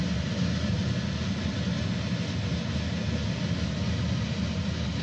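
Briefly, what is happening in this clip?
Sweet and sour sauce boiling hard in a wok over a gas burner, a steady bubbling and sizzling over a low rumble, as it is reduced uncovered to thicken.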